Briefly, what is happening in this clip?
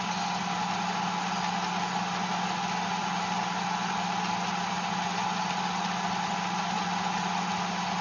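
Motor of a small home-built Gingery mill/lathe running steadily.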